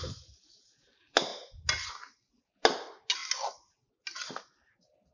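Metal spatula clanking and scraping against a metal kadhai while sugar is stirred into thick semolina halwa: about six sharp knocks, a second or so apart, each with a short ring.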